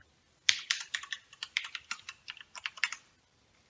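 Typing on a computer keyboard: a quick run of keystrokes that starts under a second in and stops a little after three seconds.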